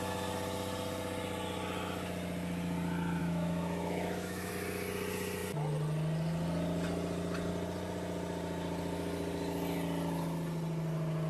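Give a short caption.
Fishing boat's engine running, its pitch wavering up and down.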